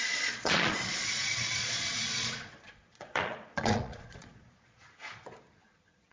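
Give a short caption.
LEGO Mindstorms EV3 robot's electric motors whining in several long runs, one speeding up with a rising pitch, as the robot drives and swings its attachment arm. A few sharp plastic knocks fall between the runs.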